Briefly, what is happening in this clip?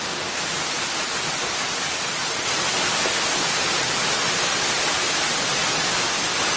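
Small waterfall pouring over rock ledges into a shallow pool.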